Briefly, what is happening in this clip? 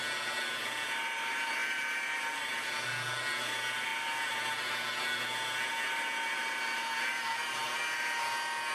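A few light taps.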